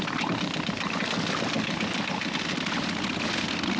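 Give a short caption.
Small boat's outboard motor running steadily.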